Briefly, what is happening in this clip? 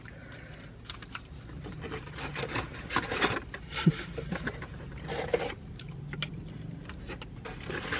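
Paper takeout bag and food wrappers rustling and crinkling as food is unpacked and handled, in irregular bursts, over a low steady hum.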